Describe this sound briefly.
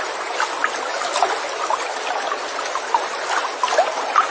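Running water trickling and babbling steadily, like a small stream, with many small splashing ticks.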